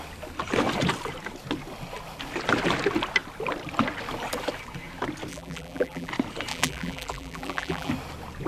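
Water splashing and lapping against a boat's hull in uneven bursts, with a low steady hum of the boat's idling engine at the start and again from about seven seconds in.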